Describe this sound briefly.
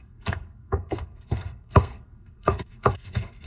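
Chef's knife chopping and mincing garlic on a thick wooden cutting board: irregular sharp strikes of the blade on the board.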